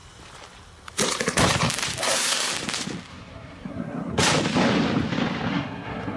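Fireworks mortar tube firing an aerial shell, with a crackling, hissing spray from the crackling balls packed in with it, about a second in. About four seconds in the shell bursts in a bang that rumbles on for over a second.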